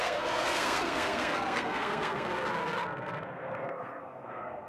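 High-power rocket motor's exhaust roar as the rocket climbs away just after liftoff. It is loudest over the first three seconds; then the high end drops away and the roar fades as the rocket gains distance.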